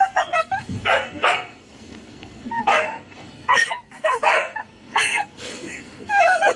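Siberian husky yipping and whining in a long string of short calls whose pitch wavers up and down.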